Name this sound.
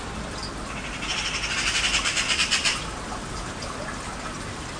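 animal call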